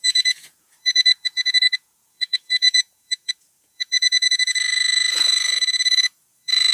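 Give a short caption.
Quest Xpointer Max pinpointer probe sounding in dug soil.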